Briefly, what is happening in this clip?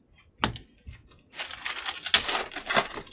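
Foil wrapper of a Panini Prizm basketball pack being torn open and crinkled by hand.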